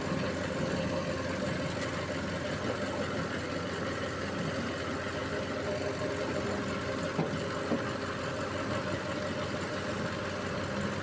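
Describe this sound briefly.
Engine of heavy earthmoving machinery running steadily.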